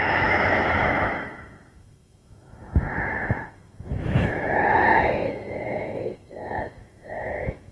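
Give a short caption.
Heavy, wheezy breathing close to the microphone through a plastic hockey mask. One long exhale comes first.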